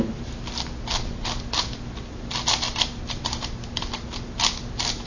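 Plastic clicking and clacking of a tiled QJ 5x5x5 puzzle cube being turned by hand, an irregular run of layer turns that bunches into quicker clicks a few seconds in. The cube is new and factory-lubricated, and turns smoothly.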